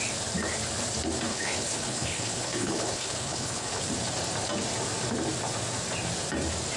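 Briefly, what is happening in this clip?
Cubed potatoes sizzling steadily as they fry in oil in a nonstick pan, with scattered clicks and knocks of a wooden spatula stirring them. The potatoes are fried enough to be lifted out.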